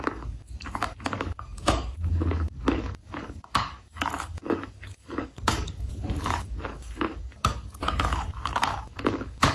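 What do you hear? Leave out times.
Close-miked eating sounds: a quick run of sharp bites and chewing clicks as someone chews a creamy white food.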